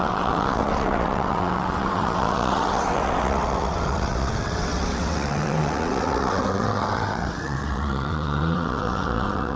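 Car engine and exhaust as a hatchback pulls out of a junction and accelerates past, its note rising through the revs in the middle, then fading as it drives away near the end, with other cars idling behind.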